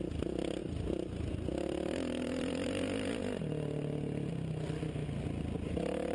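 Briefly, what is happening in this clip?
Dirt bike engine revving up and falling back over and over as the rider works the throttle and gears around a motocross track, heard from the rider's helmet camera with a steady rush of wind and scattered knocks.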